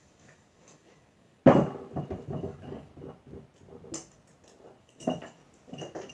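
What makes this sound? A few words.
object handling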